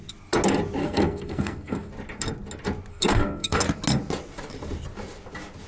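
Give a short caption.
Adjustable wrench loosening the brass gas-line fitting on an RV furnace: irregular metal clicks, knocks and scraping.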